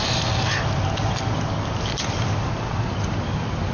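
Beer foam fizzing as a freshly opened bottle of Belgian strong ale gushes over, having been barely tapped. The hiss fades over the first two seconds or so, with a few small sharp clicks.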